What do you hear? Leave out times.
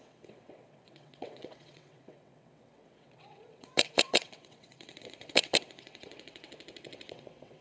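Paintball markers firing.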